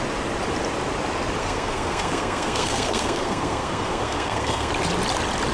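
Creek water rushing steadily around the angler's legs, with a hooked brook trout splashing and thrashing at the surface a few times.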